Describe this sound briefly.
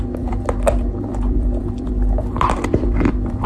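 Close-miked biting, crunching and chewing of chalk.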